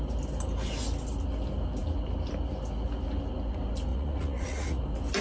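A steady low rumble of background hum, with faint eating sounds over it: spaghetti being twirled on a fork and slurped, and one sharp click of the fork near the end.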